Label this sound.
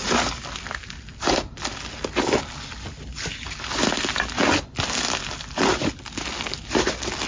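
slime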